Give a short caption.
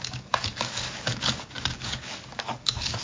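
A metal vegetable peeler shaving a dried, chalky cleaning-paste cake. Repeated soft, irregular scraping strokes crunch through the crumbly surface as chunks and powder break off.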